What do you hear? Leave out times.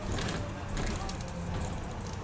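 Double-decker bus running on the road, heard from inside on the upper deck.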